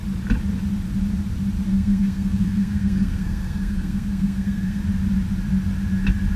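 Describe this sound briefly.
Velomobile rolling along a road, a steady low rumble of tyres and drivetrain carried through the shell, with a few short knocks along the way.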